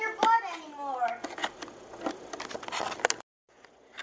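Children's voices speaking, then a run of short clicks and taps, then the sound cuts out abruptly for a moment.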